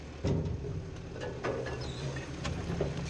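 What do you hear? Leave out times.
Side-loader garbage truck running, heard from inside its hopper, with loose recyclables clattering and knocking about many times over a steady low engine hum.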